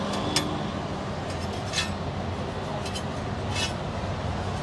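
A few scattered light metallic clinks and taps of a knife on a flat steel griddle while chopped vada pav pieces are moved about, over a steady low background noise.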